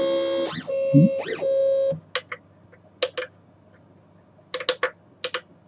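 Stepper motors of a Monoprice MP Mini Delta 3D printer whining for about two seconds as the carriages move, holding one pitch with brief swoops down and back up as they slow and speed up. Then a few sharp clicks.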